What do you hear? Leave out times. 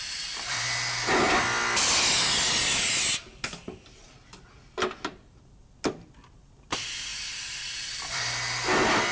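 Grass Ecopress drilling machine boring drawer backs in two cycles.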